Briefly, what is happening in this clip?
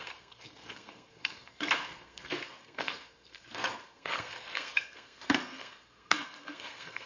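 Plastic bottles and toiletry containers being handled and dropped into a fabric bag.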